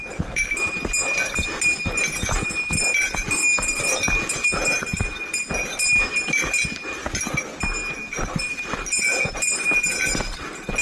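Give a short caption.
Hikers' footsteps crunching and scuffing on a dirt forest trail, with a steady high ringing tone running throughout.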